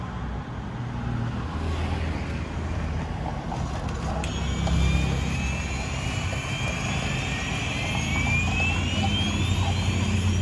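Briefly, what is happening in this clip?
Street traffic running steadily.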